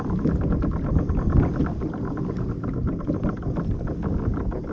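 Spinning reel being cranked steadily on a lure retrieve, a fast fine ticking, over a low rumble of wind and water around the kayak.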